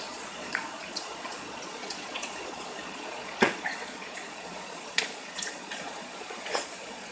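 Shiba Inu puppy chewing a treat: faint, scattered wet clicks and crunches, the sharpest about halfway through.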